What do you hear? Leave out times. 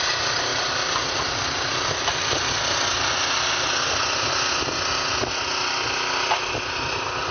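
Farm tractor engine running steadily while working a post pounder, with a few sharp knocks of wooden posts.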